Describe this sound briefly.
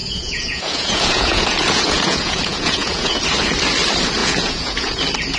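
Dry leaves, grass and twigs rustling as gloved hands dig termite mushrooms out of the forest floor and handle them. Under it is a steady high-pitched background drone.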